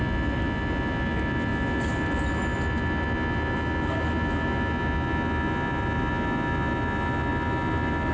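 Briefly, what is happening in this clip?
Airbus A320's IAE V2500 turbofan engines heard from inside the cabin while climbing out after takeoff: a steady roar with several held whining tones over it.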